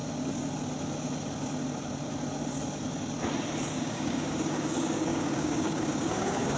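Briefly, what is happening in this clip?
Combine harvester's diesel engine running steadily, with the unloading auger working.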